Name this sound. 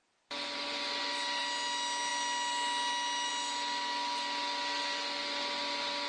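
workshop machine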